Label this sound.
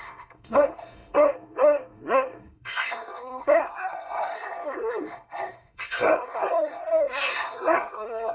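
dog howl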